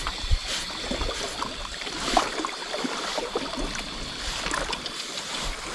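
A steady wash of sea water and wind with scattered small clicks and ticks, while a hooked squid is reeled in on a spinning rod and reel.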